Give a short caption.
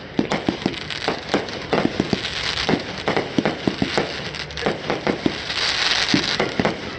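Fireworks firing in quick succession.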